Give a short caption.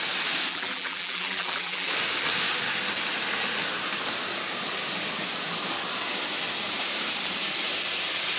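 N-gauge model trains, a Kintetsu 80000 series Hinotori and a 23000 series Ise-Shima Liner, running on TOMIX super-elevated plastic track: a steady, hissing rumble of small wheels on rail and motor drive.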